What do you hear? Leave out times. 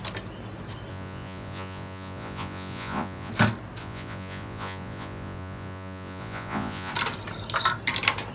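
Scattered small clicks and clinks of hands and tools working under the hood, unplugging vacuum lines and a wiring-harness connector from a valve on the upper intake manifold.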